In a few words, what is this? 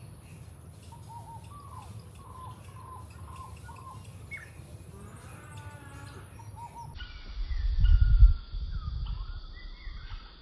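bird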